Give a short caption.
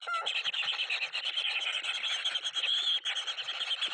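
Kingfisher nestlings giving shrill begging calls.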